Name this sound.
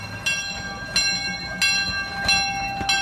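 locomotive bell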